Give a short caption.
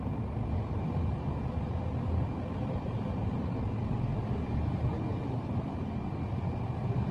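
A steady low rumble, like an engine or traffic, with a faint steady high whine over it.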